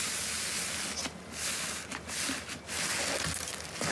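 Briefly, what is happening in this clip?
Hand-played slime sounds in three parts.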